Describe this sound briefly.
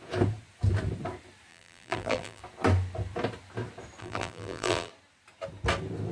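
Plastic casing and mechanism of a CNY portable embroidery machine being handled by hand during disassembly: scattered clicks, knocks and rattles.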